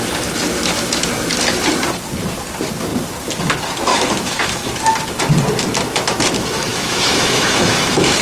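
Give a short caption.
Dry black ash splints rustling, scraping and clicking as they are handled and woven into a basket.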